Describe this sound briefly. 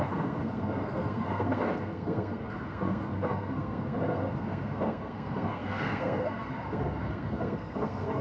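Limited express electric train running at speed, heard from inside the passenger cabin: a steady rumble of wheels on rail, with a few faint ticks.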